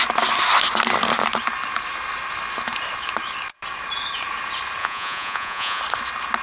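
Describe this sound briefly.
Lapponian Herder puppy scuffling in grass with a small ball.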